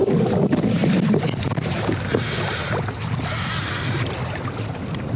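Wind buffeting the microphone over water sloshing against a kayak hull on open, choppy sea, with two short hissing rushes of water about two and three seconds in.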